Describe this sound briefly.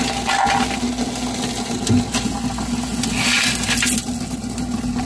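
Crinkling and rustling of instant-noodle packaging and a foil seasoning sachet.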